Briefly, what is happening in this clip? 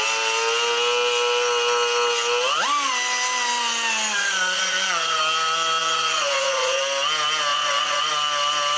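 Die grinder running at high speed with a small cone-shaped bit, grinding the edges of a Briggs & Stratton engine block's cut-down cooling fins.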